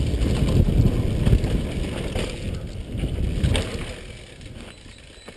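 Wind buffeting a helmet-mounted camera while a downhill mountain bike runs fast over a dirt forest trail, with the rumble of the tyres and a few sharp knocks and rattles from the bike. The noise dies down over the last couple of seconds.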